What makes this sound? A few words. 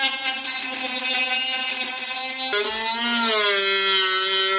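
rotary tool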